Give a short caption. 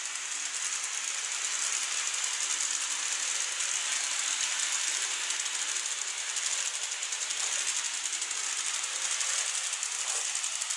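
KATO E259 series Narita Express N-gauge model train running along the track: a steady mechanical whirr of its motor and gears with the hiss of wheels on the rails.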